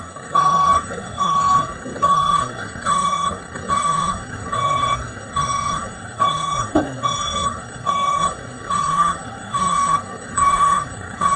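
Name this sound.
crane beeper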